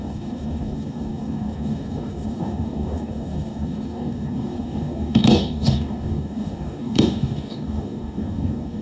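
Two sharp clicks a little under two seconds apart, with a weaker one just after the first, from handling an Apple Pencil Pro stylus. Faint steady room noise underneath.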